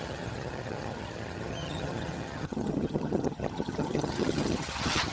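Small waves splashing and washing against the rocks of a breakwater, with wind buffeting the microphone; for the first couple of seconds there is only a quieter, even hiss with a faint steady hum, and the rough splashing comes in about three seconds in.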